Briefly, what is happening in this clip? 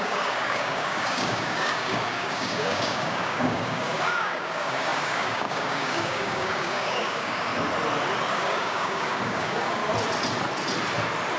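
Several 2WD modified-class electric RC buggies racing together on a carpet track: a steady, continuous blend of motor and drivetrain noise from the pack.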